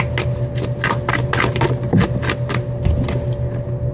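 A tarot deck being shuffled by hand: a quick, irregular run of light card clicks and slaps as the cards fall from hand to hand.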